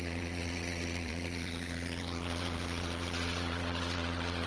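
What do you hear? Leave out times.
Zetor tractor's diesel engine running steadily under load while pulling a mounted plough through the soil, heard from inside the cab.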